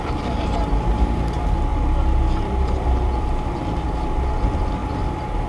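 Off-road vehicle's engine idling steadily, a low rumble heard through the dashcam inside the cab, with a constant thin high whine over it.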